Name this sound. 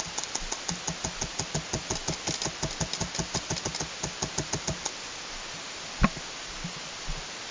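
paintball marker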